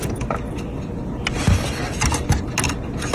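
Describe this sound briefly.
Scattered light clicks and taps of hands working inside an opened DVD-VCR's disc mechanism.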